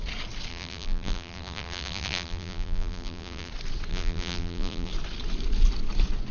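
Large zucchini leaves and stems rustling and crinkling in repeated bursts as hands push through the plants with a knife, over a low, uneven rumble on the microphone.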